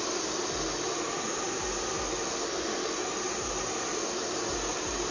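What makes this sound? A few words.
hair dryer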